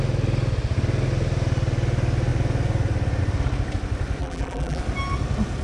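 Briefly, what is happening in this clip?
Small scooter's engine running while it is ridden, under a heavy, flickering low rumble of wind buffeting the microphone.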